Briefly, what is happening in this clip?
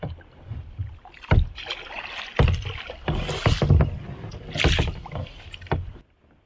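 Kayak paddle strokes in lake water.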